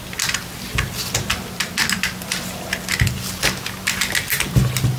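Irregular small clicks and ticks of a pin spanner and the metal rings of an I50U-1 enlarging lens being handled and turned by hand. A faint steady low hum runs underneath.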